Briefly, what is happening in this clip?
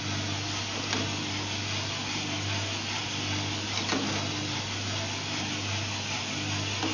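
Drum coffee roaster running: a steady hum from its motor and fan under an even hiss, with an occasional sharp click.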